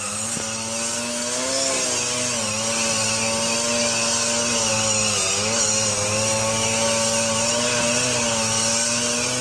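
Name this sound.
chainsaw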